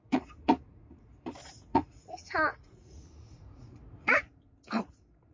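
Short, separate murmurs and vocal sounds from a small child, with a few light clinks from a toy stainless-steel pot.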